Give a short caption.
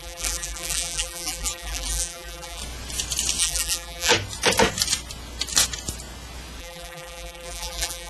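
Clear sticky tape pulled from a desk dispenser, torn off and handled, in a string of short crinkles, rasps and clicks, with a few sharp snaps.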